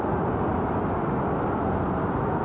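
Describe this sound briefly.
Steady, loud rush of churning water from spa-pool jets and spouts pouring into the pool.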